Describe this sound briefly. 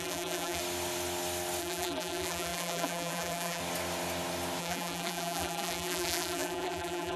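John Deere farm tractor's diesel engine running at a steady working speed, driving a PTO forage chopper, with an even, fast pulse under it.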